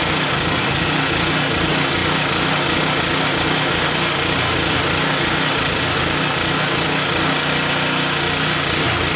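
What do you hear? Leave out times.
Pressure washer running steadily, its jet hissing against a large steel gear and shaft, with a steady machine hum underneath.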